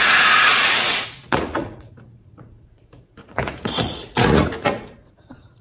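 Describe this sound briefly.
A person blowing hard into a thin white glove to inflate it like a balloon.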